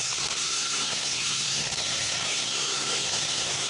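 GreenWorks electric string trimmer running at speed, its head spinning four nylon zip ties in place of trimmer line as it cuts grass and weeds. There is a steady low hum and a dense hiss, with a thin high whine that drops in and out.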